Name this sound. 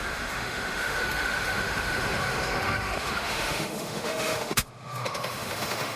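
train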